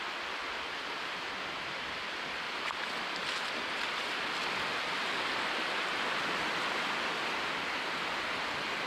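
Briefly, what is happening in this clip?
Steady hiss and wash of surf on a sandy shore.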